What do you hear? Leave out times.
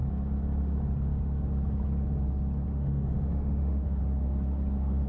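Yamaha 9.9-15 outboard motor running steadily at cruising speed, pushing an aluminium boat along. The engine note holds even throughout.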